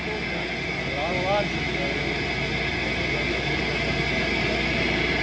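Steady background noise of a small bar room, a hiss and hum with indistinct voices and one short voice fragment about a second in.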